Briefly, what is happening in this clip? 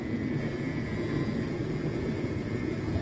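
Small 3.6 V cordless rotary tool running at low speed, a felt polishing pad with compound buffing a stainless steel extruder nozzle; a steady whir with a faint thin whine.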